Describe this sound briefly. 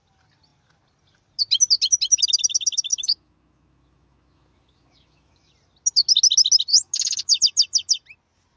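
European goldfinch singing.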